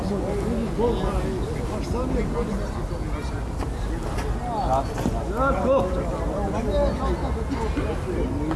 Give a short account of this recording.
Russian boule is a rougher version of the French game, with more contestants, longer distances to throw and more jumping while doing so. Big dogs play in the background